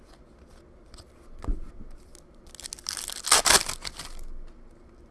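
A foil hockey-card pack wrapper being torn open and crinkled, loudest about three and a half seconds in. A single thump comes about one and a half seconds in.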